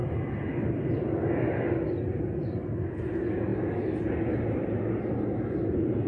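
A steady engine-like drone with a low rumble underneath, unchanging throughout.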